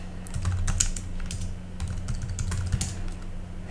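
Typing on a computer keyboard: a run of irregular keystrokes entering a username and password at a terminal prompt, over a steady low hum.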